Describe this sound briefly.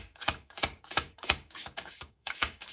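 Tarot cards being handled.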